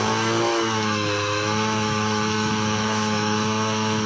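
Small engine of a portable power sprayer starting up and running at high speed. Its pitch dips and wavers for about a second after it starts, then holds steady.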